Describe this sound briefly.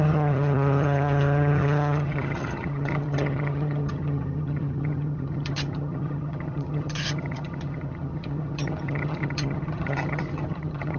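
Front-wheel-drive car's engine, heard from inside the cabin, revving up and down in steps as it drives on an ice track.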